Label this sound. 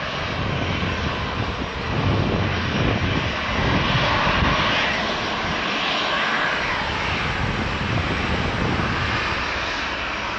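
jet engine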